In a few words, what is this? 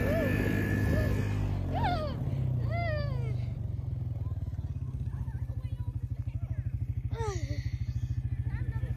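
ATV engine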